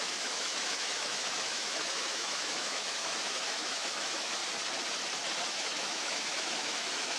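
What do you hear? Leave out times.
Small waterfall flowing down ice-coated rocks: a steady rush of falling water.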